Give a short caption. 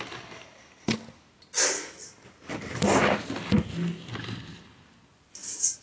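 Irregular rustling and scraping with a few sharp knocks, from a phone camera rubbing against a cotton jacket as it is handled.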